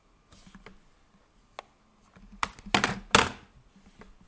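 A few sharp clicks and knocks from handling things at a desk: faint single clicks in the first two seconds, then a cluster about three seconds in, the loudest two knocks close together.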